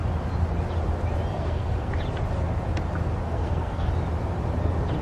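Outdoor background: a steady low rumble, with a few faint bird chirps and a light tap about three seconds in.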